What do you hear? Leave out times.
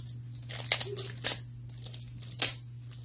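Sheet of nail transfer foil crinkling and crackling in short irregular bursts as gloved fingers press and rub it down over cured gel dots to transfer the foil, over a steady low hum.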